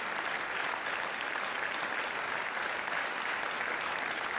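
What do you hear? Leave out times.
A large audience applauding steadily, a dense, even clapping that does not let up.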